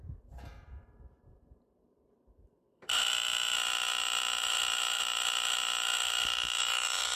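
Gentex GX-100-1A smoke detector's Edwards electromechanical vibratory horn sounding a loud, steady, low buzz, set off by turning its test knob. It starts about two and a half seconds in and cuts off abruptly near the end.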